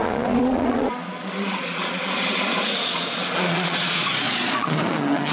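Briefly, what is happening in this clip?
Audi Quattro rally car's turbocharged five-cylinder engine revving hard, its pitch climbing and dropping again and again through throttle lifts and gear changes. The sound jumps abruptly between separate passes a few times.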